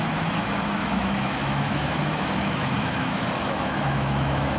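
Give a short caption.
City traffic noise from the road beside a covered walkway: a steady roar of passing vehicles with a low engine hum.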